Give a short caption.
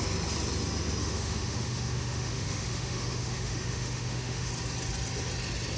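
Norfolk Southern freight train rolling past.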